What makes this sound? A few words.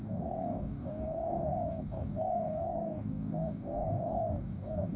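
spotted dove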